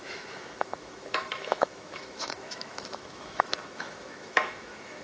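Small dog licking the last of its food out of a stainless steel bowl: scattered wet clicks and short metallic clinks of tongue and teeth against the bowl, the loudest about four seconds in.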